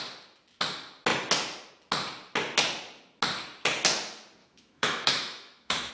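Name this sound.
tap shoes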